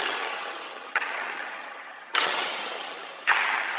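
Honor guards' boots stamping on a marble floor in a slow ceremonial march, four sharp strikes a little over a second apart, each ringing on in a long hall echo.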